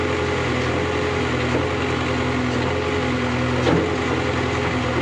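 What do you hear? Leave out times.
JCB backhoe loader's diesel engine running steadily while the backhoe arm digs.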